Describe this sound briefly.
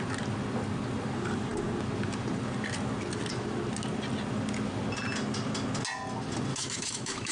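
A wire whisk beating raw eggs in a stainless steel bowl.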